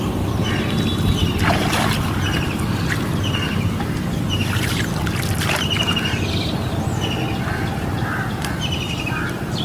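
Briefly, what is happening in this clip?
Small birds chirping again and again over a steady low background rumble, with a few knocks and light splashes as a bamboo-and-net prawn trap is handled in the water.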